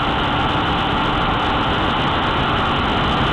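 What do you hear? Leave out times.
Motorcycle engine running at steady road speed, its pitch rising slightly and easing off, under a loud, constant rush of wind on the microphone.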